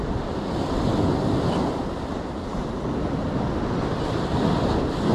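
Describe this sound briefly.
Wind buffeting the microphone in a steady rushing rumble, with sea waves washing in the background.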